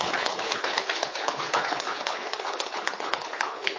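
Audience applauding, many hands clapping at once, thinning out near the end.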